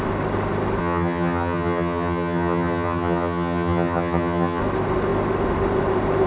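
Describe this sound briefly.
Motorcycle engine running steadily at a constant cruising speed, inside a road tunnel.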